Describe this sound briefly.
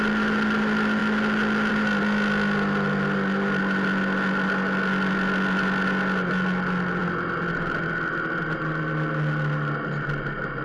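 Rieju Marathon Pro supermoto's single-cylinder engine running at a steady cruising speed.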